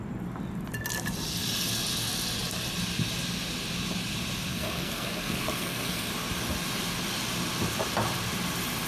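Chopped onions tipped into hot oil in a cooker about half a second in, then frying with a steady sizzle.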